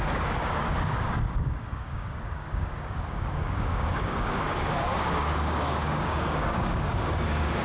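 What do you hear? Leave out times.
Road traffic noise: a steady rush of car tyres and engines on a city street.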